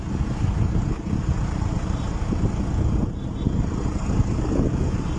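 Steady noise of cars driving through a flooded street, heard through a phone's microphone.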